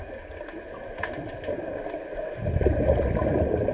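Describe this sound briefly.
Scuba regulator exhaust bubbles heard underwater in a swimming pool.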